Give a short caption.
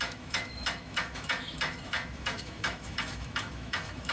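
Taka-tak chopping.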